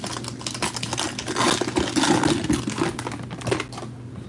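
Foil wrapper of a Prizm basketball card pack crinkling and crackling as it is torn open by hand. The crinkling is loudest about two seconds in and dies away near the end.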